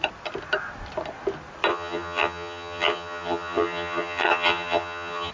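Bent valve cover of a T-25 tractor engine rocking on a flat sheet of glass, its edge tapping the glass in irregular clicks, a few louder knocks in the middle. The rocking is the sign that the cover is warped out of flat, the cause of oil seeping from under it.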